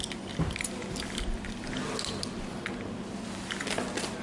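Scattered light clicks, taps and rustles of a person walking to a lectern and handling a laptop, over a steady low room hum.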